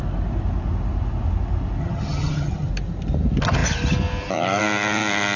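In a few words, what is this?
car interior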